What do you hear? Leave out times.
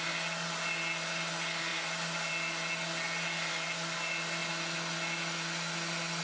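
Carvera Air desktop CNC milling a resin block, heard faint: a steady spindle whine with higher tones coming and going as the axes move.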